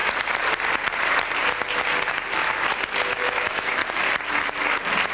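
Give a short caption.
Theatre audience applauding steadily: dense, continuous clapping from many hands.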